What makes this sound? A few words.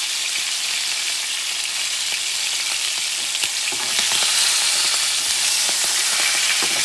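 frying meat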